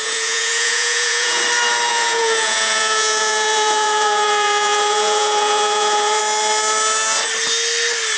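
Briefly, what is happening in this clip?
Dremel rotary tool with a 1.25 mm router bit cutting through plastic: a steady high motor whine with grinding noise, its pitch wavering a little as the bit bites.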